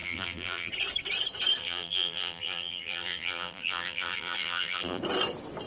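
Rapid, irregular scraping and light clatter of hands and utensils at cooking work, with a thin high wavering tone over it. About four and a half seconds in, the scraping stops and a lower steady rushing sound takes over.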